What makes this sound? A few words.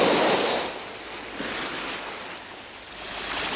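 ocean waves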